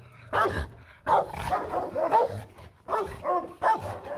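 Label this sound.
dog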